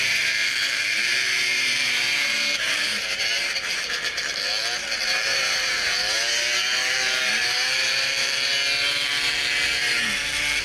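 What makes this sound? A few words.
snowmobile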